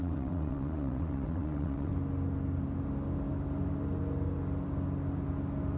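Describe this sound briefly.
Small bush plane's piston engine and propeller droning steadily in cruise, heard from inside the cabin, with a constant low hum.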